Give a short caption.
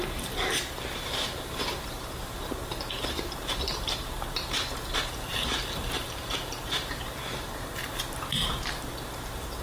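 A man chewing and eating mouthfuls of fisherman's pie and salad close to the microphone, with many small wet mouth clicks.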